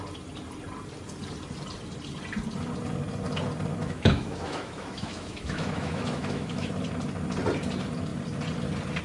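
Kitchen sink tap running, water splashing into the sink, with small clatters and a sharp knock about four seconds in.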